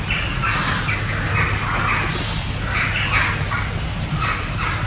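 A crow-family bird calling in a run of short, harsh caws, repeated many times in close succession.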